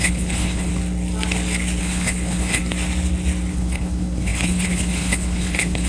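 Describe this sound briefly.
Crochet hook working yarn: faint, scattered clicks and rustles as a stitch is worked into each stitch in turn, over a steady low hum.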